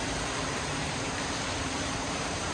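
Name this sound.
ambient noise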